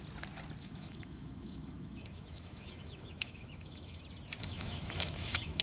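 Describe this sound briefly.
Metal tent-pole ends and steel rings on webbing straps clicking and clinking as they are fitted together.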